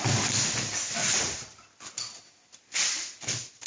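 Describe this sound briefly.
Scuffling and irregular thuds and knocks of a person being taken down onto padded martial-arts mats, with clothing rustling between the impacts.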